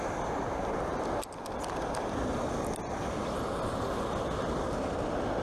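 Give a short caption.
Steady rushing of water from a small rock waterfall spilling into a pond, with a few sharp clicks now and then from the fishing rod and reel being handled.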